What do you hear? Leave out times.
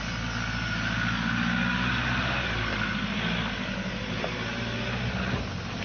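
Nissan Patrol's 3.0-litre four-cylinder turbo-diesel engine working under load as the 4WD climbs a steep, rutted dirt hill.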